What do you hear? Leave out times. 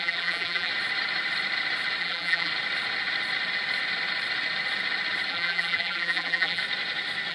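Diesel engine sound from the sound decoder in a model Fell diesel locomotive, played through its small onboard speaker.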